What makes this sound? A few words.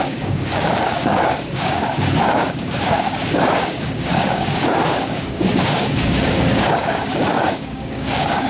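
chains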